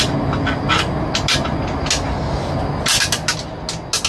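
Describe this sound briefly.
Irregular sharp knocks and clanks from tools and parts being handled in a car's engine bay during an engine swap, about fifteen in all.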